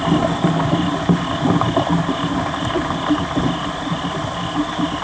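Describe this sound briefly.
Rain dripping in woodland.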